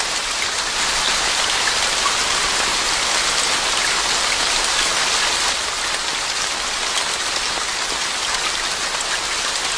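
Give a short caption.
Steady rain falling on a flooded road and the leaves around it, with single drops ticking now and then.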